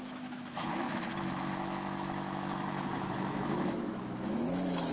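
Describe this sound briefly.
Audi R8's V10 engine idling steadily as the car crawls along.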